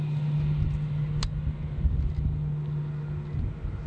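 Airbus A320 on final approach: a low engine rumble with a steady hum that stops about three and a half seconds in, leaving gusty wind on the microphone. A single sharp click about one and a half seconds in.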